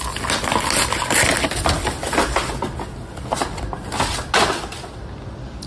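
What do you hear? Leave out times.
White wrapping paper crinkling and rustling as it is unfolded by hand from around a box.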